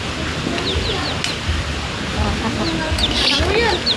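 Chickens clucking in the background with short high bird chirps, and a single sharp click about one and a half seconds in.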